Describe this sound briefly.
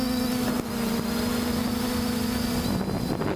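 Quadcopter drone's motors and propellers humming steadily, picked up by its own onboard camera along with wind noise on the microphone.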